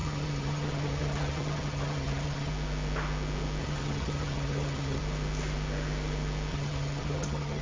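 Steady room tone: a constant low electrical hum under an even hiss, with a few faint ticks.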